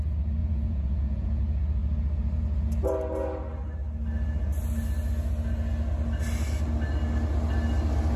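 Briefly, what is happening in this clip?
Lead locomotive of a diesel freight train, a CSX GE ES44AH with a V12 engine, passing at close range, its engines running with a steady, pulsing rumble.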